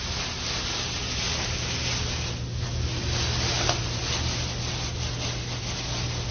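Thin plastic 13-gallon trash bag crinkling and rustling as it is handled and gathered up from around a toilet bowl, with irregular crackles.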